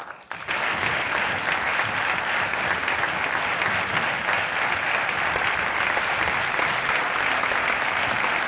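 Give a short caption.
Theatre audience applauding.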